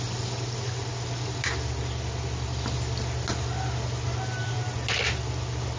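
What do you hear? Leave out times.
Spatula knocking against a metal wok while chicken and chicken liver pieces are turned, three sharp taps over a steady low hum.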